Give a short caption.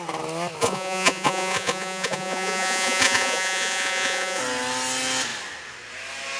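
Two-stroke Polaris PRO RMK snowmobile engine working through deep powder.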